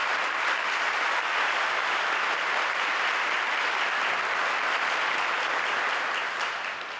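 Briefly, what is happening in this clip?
Crowd of students applauding, loud and steady.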